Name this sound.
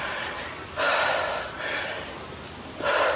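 breathing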